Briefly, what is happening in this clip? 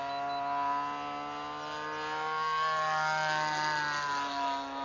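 CRRC Pro GF26i single-cylinder two-stroke petrol engine of a quarter-scale Yak 54 model aircraft in flight.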